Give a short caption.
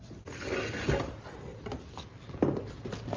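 Cardboard delivery box being handled and unpacked: scattered knocks and scrapes of cardboard.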